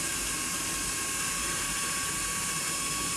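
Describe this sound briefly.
Tyco 440-X2 HO slot car's small electric motor whining steadily with the chassis held on the track, on its first test run after being freshly oiled.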